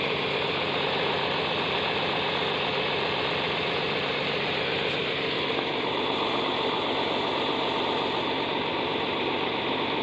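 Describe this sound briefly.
John Deere 4020 tractor's six-cylinder engine idling steadily.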